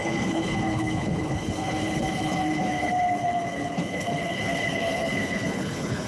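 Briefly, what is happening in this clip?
London Overground Class 378 electric train pulling in and slowing past close by.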